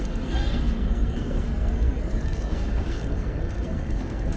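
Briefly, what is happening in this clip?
Steady city street ambience dominated by a low rumble of passing road traffic.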